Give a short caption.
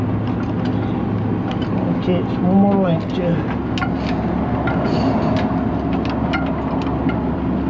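A heavy truck's engine idling steadily, with scattered metallic clinks of a heavy chain being handled.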